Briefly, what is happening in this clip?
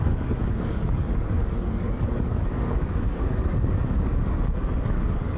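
Steady wind rush on the microphone of a moving scooter, a low rumble over the scooter's engine and road noise.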